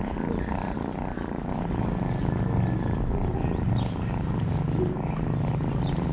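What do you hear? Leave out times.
Cat purring steadily and close while being stroked.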